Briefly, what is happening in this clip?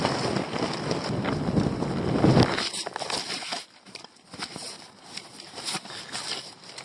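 Sudden storm wind gusting against the microphone while a collapsed nylon dome tent flaps and rattles around the camera.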